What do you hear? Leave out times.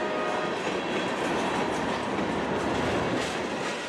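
Open-top hopper cars of a CSX rock train rolling past close by: steel wheels rumbling and clattering on the rails.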